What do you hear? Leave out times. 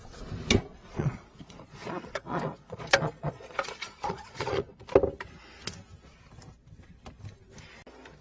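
Irregular clicks, knocks and rustles of hands working a flexible metal drain hose, plastic sheeting and pliers at a blocked kitchen-sink drain.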